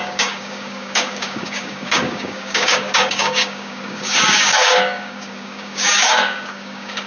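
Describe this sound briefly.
Irregular short scraping and clattering noises from hand work on a metal frame, some single and some in quick runs, over a low steady hum.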